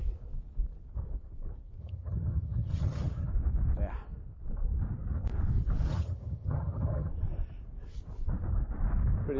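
Wind buffeting the camera microphone: a low, uneven rumble that swells and drops in gusts.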